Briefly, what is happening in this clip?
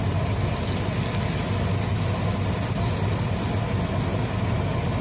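Hot oil sizzling steadily in a skillet of frying pork chops as they are lifted out with tongs, with a steady low hum underneath.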